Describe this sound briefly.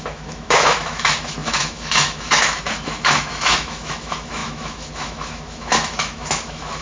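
A large kitchen knife cutting through the crisp, hard skin of a whole roast suckling pig (lechon): sharp crackles and cracks as the skin breaks, in loose clusters, over a steady low hum.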